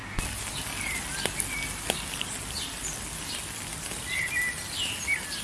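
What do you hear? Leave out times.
Steady rain with many short bird chirps and calls scattered throughout.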